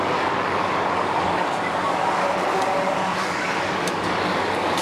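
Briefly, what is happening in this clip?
Tracked demolition excavator's diesel engine running steadily under load, with hydraulic noise as its sorting grapple swings and lifts a concrete slab.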